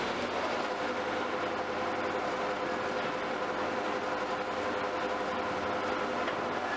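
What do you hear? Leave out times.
Gasoline engine of a trailer-mounted hydraulic drilling rig, upgraded to 27 horsepower, running steadily under a function test while the rig's hydraulics are worked.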